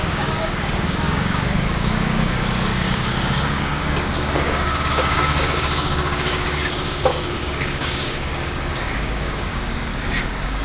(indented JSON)
{
  "title": "Zhongzheng Rd., Huwei Township - Walking in the market",
  "date": "2017-03-03 09:59:00",
  "description": "Walking in the market, motorcycle, Vendors",
  "latitude": "23.71",
  "longitude": "120.44",
  "altitude": "33",
  "timezone": "Asia/Taipei"
}